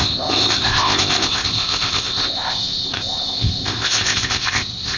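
Abrasive pad rubbed quickly back and forth along twisted brass wire, giving a scratchy rasp in two runs of strokes: one near the start and one about four seconds in. A steady high trill of crickets runs underneath.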